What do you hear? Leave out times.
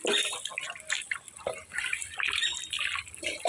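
Small, irregular splashes and drips of shallow muddy water as a triangular bamboo-framed hand net is worked through it and lifted with a catch of small fish.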